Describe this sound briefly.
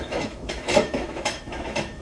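Ryobi drill press table crank being turned by hand, its rack-and-pinion gearing giving a run of uneven mechanical clicks and rattles.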